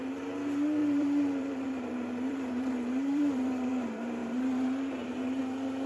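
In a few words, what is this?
vacuum cleaner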